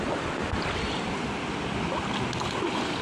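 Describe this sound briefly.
Shallow river riffle running steadily around a wading angler, with small, scattered splashes and knocks.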